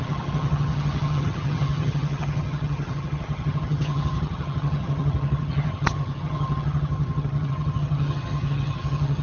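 An engine idling steadily with a fast, even low pulse, and a faint steady whine above it. There is a single sharp click about six seconds in.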